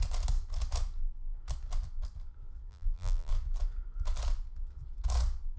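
Fangshi LimCube Dreidel plastic twisty puzzle being turned by hand: its pieces clack as the layers turn, in short runs of clicks about once a second with brief pauses. The puzzle still turns stiffly after lubing.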